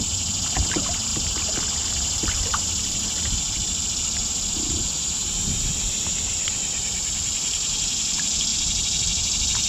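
Steady high-pitched drone of insects, with faint scattered clicks and light knocks of fishing gear being handled in a kayak, and one sharper knock about nine and a half seconds in.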